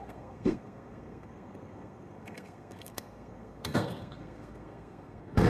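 A few short clicks and knocks from a glass drinks bottle as a woman drinks from it, with one loud thump near the end.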